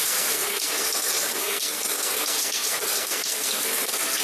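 Shower running steadily after being turned on at a thermostatic mixer valve, the water spray hissing without a break.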